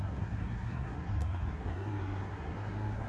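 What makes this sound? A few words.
traffic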